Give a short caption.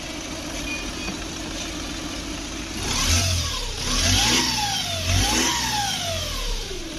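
VW Polo three-cylinder TDI diesel engine running on a freshly fitted timing belt, idling steadily.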